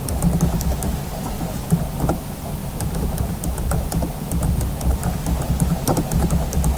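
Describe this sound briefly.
Typing on a computer keyboard: a quick, irregular run of faint key clicks, over a steady low hum.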